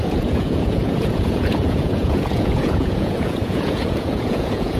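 Wind buffeting the microphone, a steady low rumble over the wash of surf on the beach.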